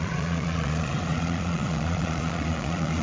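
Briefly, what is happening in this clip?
John Deere 9660 STS combine running steadily under load as it cuts soybeans close by: a loud diesel engine drone with machinery whine.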